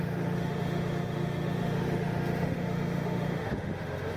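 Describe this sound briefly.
Motorcycle engine running steadily while riding, with wind and road noise.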